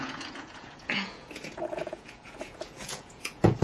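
A drink poured from a plastic bottle into a plastic cup of ice, gurgling from the bottle neck with small clicks of ice. A loud low thump comes near the end.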